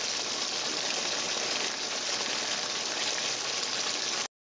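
Chicken curry in coconut milk sizzling and bubbling in the pan as it is stirred with a wooden spoon; a steady hiss that cuts off suddenly near the end.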